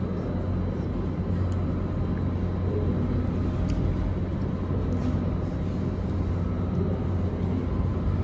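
Steady low hum of a restaurant's background room noise, with a few faint clicks.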